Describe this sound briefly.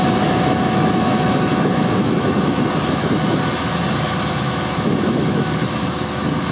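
Diesel engines of road-paving machinery, a Caterpillar vibratory road roller among them, running steadily.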